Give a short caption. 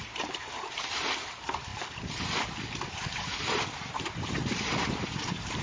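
A plastic bucket bailing muddy water out of a shallow ditch, scooping and flinging it in quick repeated strokes.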